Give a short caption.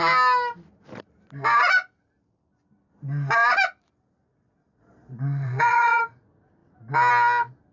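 Geese honking.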